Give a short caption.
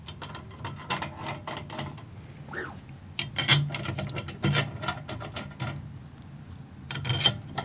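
Snare drum tension hardware being worked by hand while a new head is fitted: runs of rapid metallic clicking and ratcheting, with scattered clinks of metal parts.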